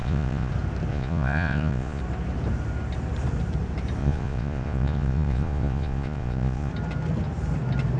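Vehicle engine running with a steady low rumble, heard from inside the cab while creeping along in slow traffic. A brief voice sounds about one and a half seconds in.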